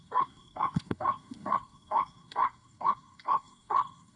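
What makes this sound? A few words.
waterhen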